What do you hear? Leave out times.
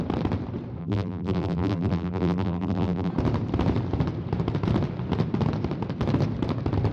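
Aerial fireworks display: shells bursting and crackling in quick succession.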